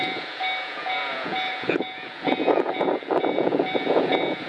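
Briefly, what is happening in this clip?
Japanese level crossing warning bell ringing in a steady, even rhythm, the signal that a train is approaching. Louder irregular gusty noise rises and falls over the bell.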